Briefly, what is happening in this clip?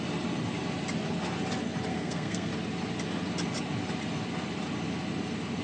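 John Deere 6820 tractor's six-cylinder diesel engine running steadily under load while pulling a Knights triple press over ploughed land, heard from inside the cab.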